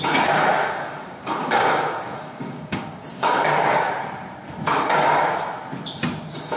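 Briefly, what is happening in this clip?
Squash rally.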